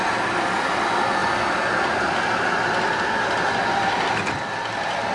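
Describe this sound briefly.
Model train running along the track and over a model suspension bridge.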